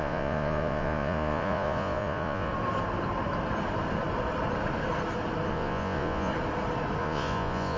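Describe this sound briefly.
Semi-truck cab interior at highway speed: steady engine drone and road noise with a faint whine.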